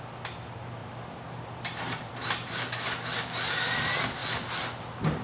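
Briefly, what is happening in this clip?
Cordless drill driving screws through an aluminum header track into the wall, in short runs of the motor with clicks and knocks of the screws and bit.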